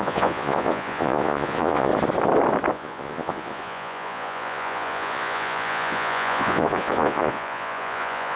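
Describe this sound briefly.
Outdoor city ambience.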